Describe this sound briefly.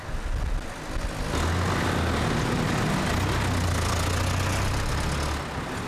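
Street traffic: motor vehicle engines running and passing close.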